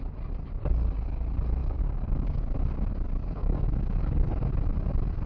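Rally car's engine running, heard from inside the car, with rattling in the cabin. A single knock comes about half a second in, and the sound grows a little louder after it.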